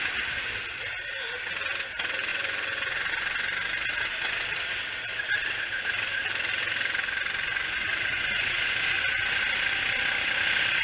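Go-kart engine running under throttle, heard from on board the kart. The engine sound dips briefly about a second in, then grows steadily louder toward the end.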